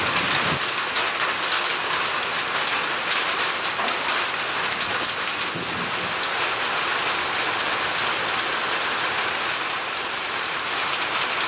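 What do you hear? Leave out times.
Heavy rain pouring down in a thunderstorm, a steady, even downpour.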